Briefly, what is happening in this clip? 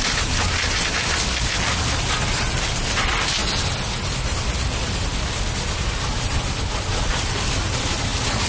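Garden hose spray wand spraying water onto the ground, a steady hiss that starts suddenly and swells a little as the spray moves. The water is washing sand off the ground.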